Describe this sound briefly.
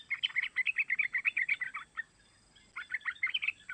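Young yellow-vented bulbul (trucukan) singing.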